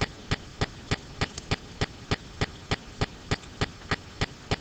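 Sharp, evenly spaced ticking, about three clicks a second, steady throughout over a quiet background.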